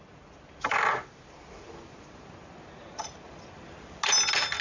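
A glass set down hard on a table: one sharp knock about a second in, a faint click near three seconds, then a louder clink near the end that rings briefly.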